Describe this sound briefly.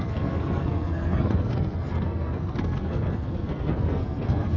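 Wind buffeting the microphone while riding in the open back of a moving vehicle, over a steady low rumble of road and engine.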